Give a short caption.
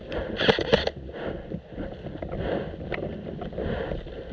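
Footsteps and rustling gear of a person walking on grass and paving, with wind buffeting the microphone.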